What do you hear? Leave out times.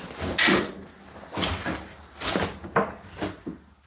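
Clothes being stuffed by hand into the drum of an Indesit condenser tumble dryer: irregular rustling of fabric with soft knocks against the drum and door opening.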